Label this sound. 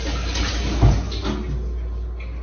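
running water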